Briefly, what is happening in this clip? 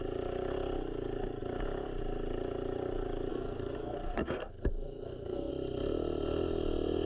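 Dirt bike engine running under load as it climbs a rough trail.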